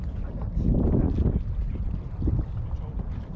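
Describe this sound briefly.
Wind buffeting the microphone over a steady low rumble.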